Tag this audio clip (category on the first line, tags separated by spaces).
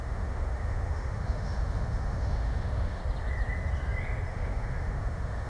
Soundscapes > Nature
meadow field-recording nature natural-soundscape soundscape alice-holt-forest raspberry-pi phenological-recording